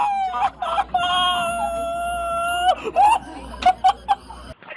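Large bird calling loudly: one long call held at a level pitch for nearly two seconds, followed by a few short calls and clicks. The sound cuts off abruptly near the end.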